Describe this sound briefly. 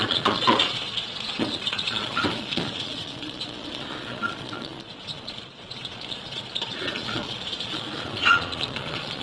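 Flour-dusted fish frying in hot oil in a wok, with a steady sizzle.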